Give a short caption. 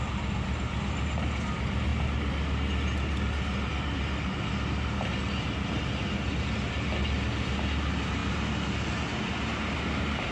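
Diesel locomotive engine running with a steady low drone as a passenger train rolls slowly along the track, with wheel and coach rumble.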